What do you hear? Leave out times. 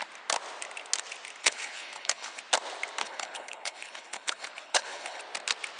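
Body percussion: several people clapping their hands in a dense, scattered patter.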